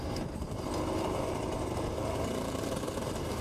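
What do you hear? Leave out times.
Dirt bike engine running as the bike rides a dirt trail, heard from the rider's helmet camera.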